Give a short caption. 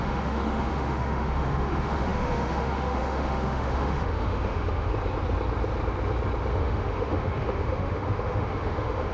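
Bulldozer's diesel engine running steadily under work.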